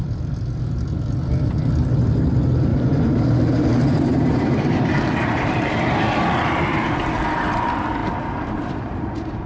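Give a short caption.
TunnelFox rail inspection trolley rolling along the track.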